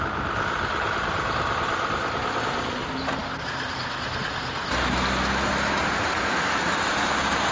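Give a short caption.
Diesel bus engines and road traffic.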